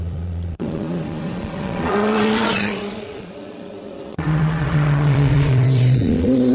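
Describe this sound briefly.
Motorcycle engines passing one after another, revving up and down through the gears, their pitch climbing and falling as each bike goes by. The sound changes abruptly several times as one pass gives way to the next.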